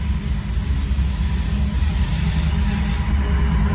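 Union Pacific diesel freight locomotives approaching with a deep, steady engine rumble that grows slightly louder as the lead unit draws near.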